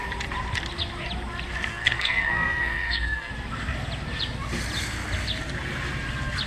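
A rooster crowing once, a long call about two seconds in, with short high chirps of small birds, over a steady low rumble.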